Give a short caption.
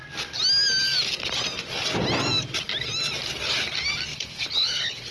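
Nursing kittens giving many short, high-pitched squeaky mews, each rising and falling, over rustling and scratching on the cardboard box as they crawl against their mother.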